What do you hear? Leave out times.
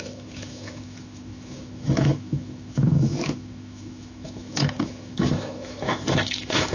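Blue slime flecked with small beads being squished, stretched and pulled apart by hand: quiet, irregular little pops and crackles, coming in short clusters with pauses between them.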